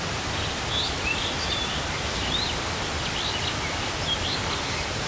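Small birds chirping faintly in a string of short high notes over a steady outdoor hiss.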